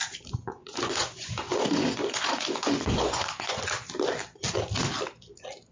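Close-up crunching and chewing of Doritos tortilla chips in irregular crisp bursts, with the chip bag crinkling, and a loud sharp crackle near the end.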